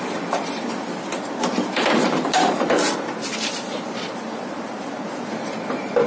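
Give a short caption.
Plastic clicks and knocks from the front grille of a Midea split AC indoor unit as it is pressed and worked into place.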